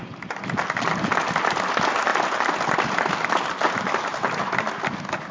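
Audience applauding, picking up about half a second in and dying away near the end.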